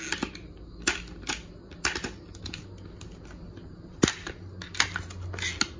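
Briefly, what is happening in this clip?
Plastic mouse trap being handled and worked on: irregular hard plastic clicks and taps as its parts are fitted, with a couple of brief scraping sounds.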